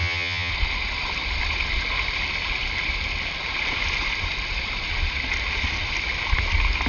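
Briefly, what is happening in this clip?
Shallow stream running over rocks, a steady rushing. Irregular low thumps and splashes from feet wading through the water.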